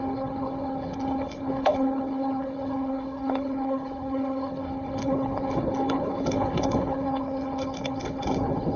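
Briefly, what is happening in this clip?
Bicycle rolling down a dirt forest trail: steady tyre and trail noise.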